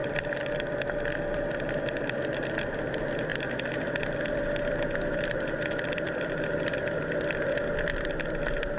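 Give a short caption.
Steady motor hum heard underwater: a constant mid-pitched tone over a crackling hiss.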